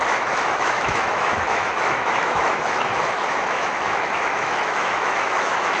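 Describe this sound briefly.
Theatre audience applauding steadily at a curtain call.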